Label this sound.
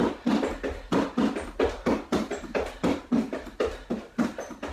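hand slaps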